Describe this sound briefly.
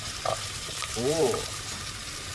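Chopped turmeric, garlic and onions sizzling steadily in hot margarine in an aluminium pot.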